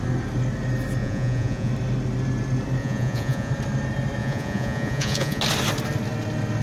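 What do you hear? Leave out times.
A vehicle's engine running, heard from inside the cab as a steady low hum.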